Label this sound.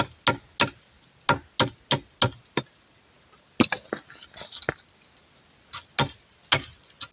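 tapping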